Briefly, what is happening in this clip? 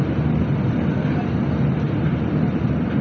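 Steady, deep rumble inside a Nozomi Shinkansen bullet train car running at speed: the even rolling and running noise of the train, with no distinct events.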